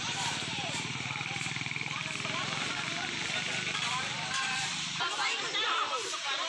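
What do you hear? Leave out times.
Many people talking at once, with a vehicle engine running steadily underneath.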